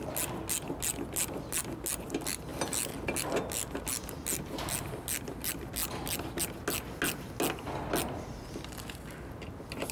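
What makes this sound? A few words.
ratchet screwdriver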